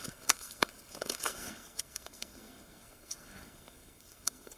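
Foil-lined freeze-dried meal pouch crinkling and crackling as it is handled and fingers work at its top to tear it open, in scattered sharp crackles that are busiest in the first two seconds and then thin out.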